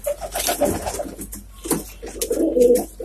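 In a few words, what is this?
pigeon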